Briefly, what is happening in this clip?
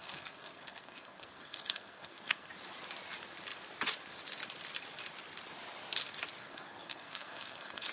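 Hand patting and rubbing a damp mud ball as it is shaped into a hikaru dorodango: faint, irregular light taps and rustles.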